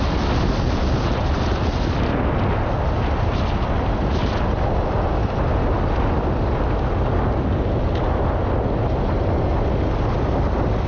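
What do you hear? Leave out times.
Wind buffeting the microphone of a camera moving with road cyclists at speed: a steady, loud, low rumble of wind noise.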